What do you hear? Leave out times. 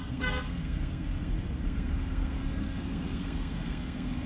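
Steady low rumble of a car on the move, heard from inside the cabin.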